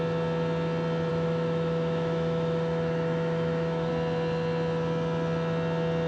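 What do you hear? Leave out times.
Steady machine hum that never changes, with a strong low drone and several higher steady tones over it.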